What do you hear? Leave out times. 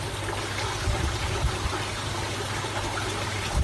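Koi pond water trickling and bubbling steadily over a low, steady hum.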